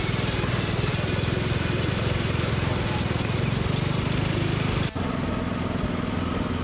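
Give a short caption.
Riding lawn mower engine running hard as the mud mower drives along an off-road trail.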